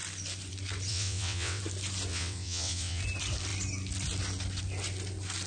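Footsteps and rustling on dry, leaf-strewn ground as someone walks, over a steady low hum, with a dull thump a little past the middle and a faint bird chirp or two.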